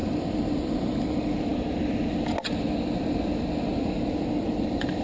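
Steady rushing of water pouring through a river weir, with a low hum running through it. A single sharp click about halfway through.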